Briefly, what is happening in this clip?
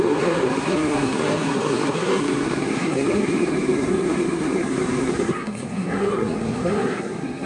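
JCB 3DX backhoe loader's diesel engine working under load, its pitch rising and falling as the operator revs it to push and lift soil with the front bucket.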